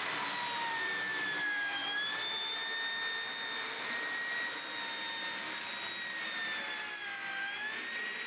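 DUALSAW CS 450 circular saw, its two blades counter-rotating, cutting through thin plywood with a steady high-pitched whine. The pitch dips briefly twice, about one and a half seconds in and again near the end.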